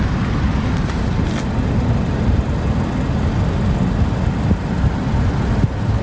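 A parked car idling, heard as a steady rumble and hiss that stays unchanged throughout.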